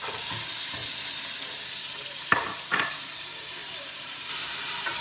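Garlic and onion sizzling in hot oil in a pot as they are stirred, with two sharp knocks about two and two and a half seconds in.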